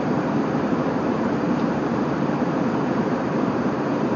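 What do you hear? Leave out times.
Steady airliner cabin noise: the even rush of the jet engines and airflow heard inside the passenger cabin, with a faint steady hum within it.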